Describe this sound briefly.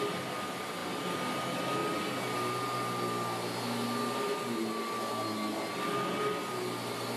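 1981 Kirby Heritage 1 upright vacuum cleaner running steadily on carpet, a constant high whine over a lower hum that shifts slightly as it is pushed back and forth.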